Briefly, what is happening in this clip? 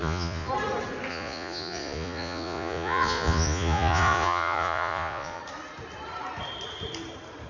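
Indoor volleyball rally in an echoing gymnasium: the ball is struck again and again, giving short sharp thuds among players' voices calling across the court.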